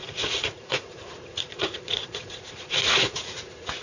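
Foam sheet being cut with a hobby knife and pieces pulled free by hand: three stretches of scratchy, crackling scraping with a few sharp clicks between them.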